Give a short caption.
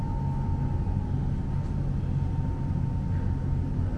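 Steady low rumble of a vehicle in motion.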